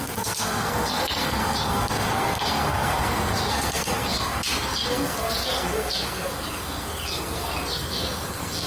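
Hot oil sizzling and crackling in a wok as slices of minced-pork-topped bread deep-fry, with a few sharp clinks of the metal spatula as the slices are lifted out.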